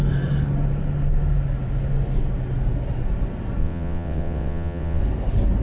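Car driving at road speed, heard from inside the cabin: steady low engine and tyre rumble, with a low hum that drops out about three seconds in.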